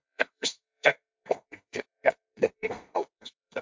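A man's voice on a video call breaking up into short clipped fragments, several a second, with silent gaps between them. The connection is dropping out, so the speech is unintelligible and the audio is really choppy.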